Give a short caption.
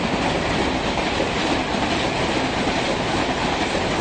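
Express train passing at speed.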